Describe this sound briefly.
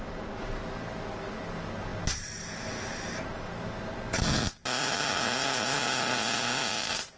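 MIG welder arc crackling and sizzling in stop-start bursts as a broken steel shaft from a Hobart industrial dough mixer is welded back together.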